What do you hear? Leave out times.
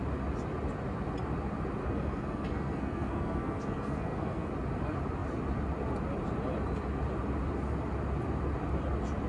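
Steady low cabin noise of an airliner in flight, with faint light clinks of knife and fork on a plate now and then.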